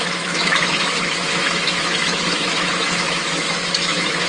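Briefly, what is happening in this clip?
Steady trickling and splashing of water running through an aquarium sump, with a few faint clicks.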